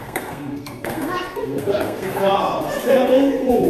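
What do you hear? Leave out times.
Table tennis balls being struck by paddles and bouncing on the tables: a steady, irregular run of short, sharp pocks from several rallies going on at once.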